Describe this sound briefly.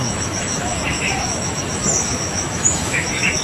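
Insects trilling, with a steady high whine and a rapid high pulsing that run on without a break, and a few short bird chirps over them.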